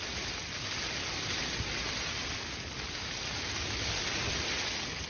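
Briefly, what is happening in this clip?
Rain falling on a tent, heard from inside.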